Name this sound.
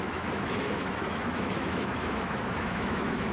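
machine engine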